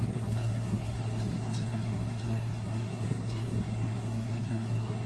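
Stir-frying in a hot wok, with a spatula clicking lightly against the pan now and then over a steady low hum.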